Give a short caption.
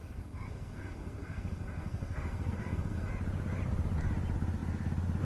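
Wind and tyre rumble from a bicycle being ridden.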